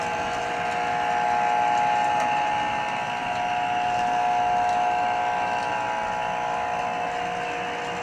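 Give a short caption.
HO-scale brass Union Pacific FEF-1 4-8-4 locomotive model running on track: its frame motor and gearing whir steadily, mixed with a buzzing whine of feedback from the model's unused PFM sound speaker.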